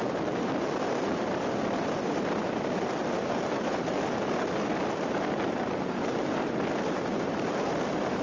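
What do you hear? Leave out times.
Steady road and wind noise of a car cruising at about 60 km/h, a constant rushing hiss.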